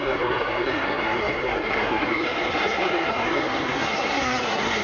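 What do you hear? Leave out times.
Airbus A320neo's twin turbofan engines on final approach as the jet flies low overhead.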